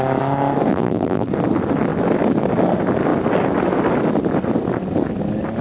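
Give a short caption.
Car engine driven hard around an autocross course, revving up and easing off in repeated rising and falling sweeps between the cones.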